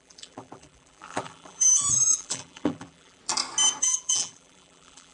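Hobby brushless ESC start-up beeps sounded through the small outrunner motor on power-up: a quick rising run of tones about two seconds in, a few short beeps around four seconds, and another beginning at the very end. Light clicks of the wiring being handled come between them.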